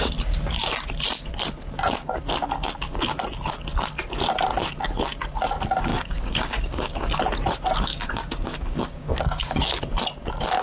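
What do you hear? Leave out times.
Close-miked crunching and chewing of raw red chili peppers, dense rapid crunches throughout.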